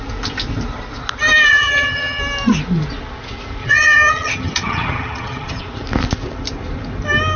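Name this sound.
cat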